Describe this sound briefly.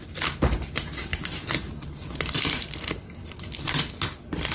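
Clear plastic packing tape being picked at and peeled by hand from the edge of a cardboard box, in short irregular rips and crinkles.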